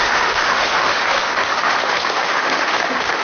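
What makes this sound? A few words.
applause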